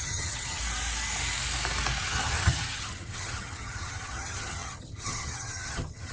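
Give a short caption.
Basher Rocksta 1/24-scale mini rock crawler's electric motor and gearbox whining as it climbs.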